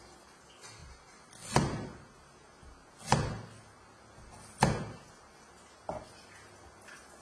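Kitchen knife cutting through raw taro and knocking down onto a plastic cutting board: three loud thuds about a second and a half apart, with a few lighter taps between them.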